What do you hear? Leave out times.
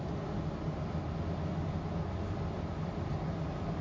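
Steady low hum and rumble inside a car's cabin, the car stopped with its engine idling.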